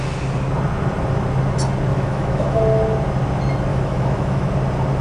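Steady low machine hum with no letup, with a short two-note tone about three seconds in.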